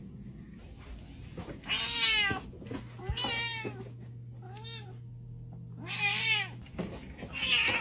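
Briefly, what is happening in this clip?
Cat meowing repeatedly, about seven calls, each rising and falling in pitch.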